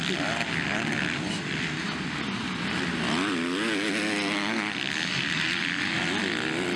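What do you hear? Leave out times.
Several motocross bikes racing, their engines revving hard with the pitch repeatedly rising and falling as they accelerate and shift.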